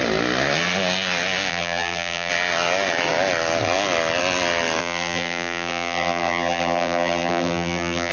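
Motocross dirt bike engine revving hard under load on a steep dirt hill climb, its revs rising and falling again and again.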